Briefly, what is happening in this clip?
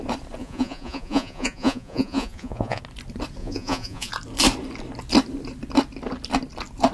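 Close-miked chewing of chewy steamed potato dumplings: a steady run of wet mouth clicks and smacks, with a few sharper clicks standing out.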